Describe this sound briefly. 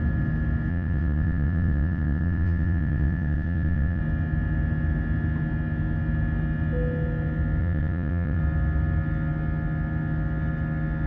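Airbus A320's IAE V2500 turbofan engines at take-off thrust, heard from the cabin over the wing during lift-off and climb-out: a steady drone with fixed whining tones.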